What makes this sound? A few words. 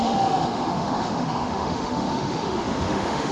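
tram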